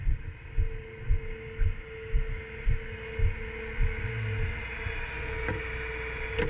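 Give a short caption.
Footsteps on pavement over the steady hum of an idling flatbed tow truck, with metal tow chains clinking and clanking as they are pulled from the truck's toolbox.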